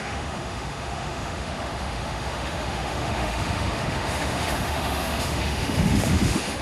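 Scania 580 articulated lorry's V8 diesel engine running as it pulls a loaded flatbed trailer towards the microphone and drives past close by. It grows steadily louder and is loudest about six seconds in as the tractor unit passes, then falls away.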